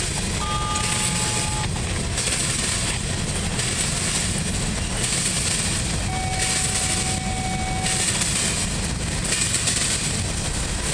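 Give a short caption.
Freight cars of a long mixed freight train rolling past close by: a steady rumble and clatter of steel wheels on the rails.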